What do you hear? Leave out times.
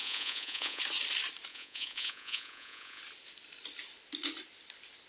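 Cardboard box and clear packing tape being handled.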